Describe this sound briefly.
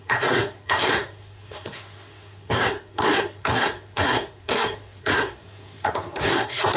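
A hand file stroking back and forth across the hacksawed end of a clamping lever's threaded stud held in a bench vise.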